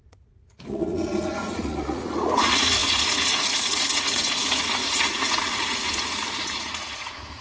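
Commercial flushometer toilet flushing: a click, then a sudden loud rush of water a little over half a second in that swells into a hissing gush and tapers off near the end.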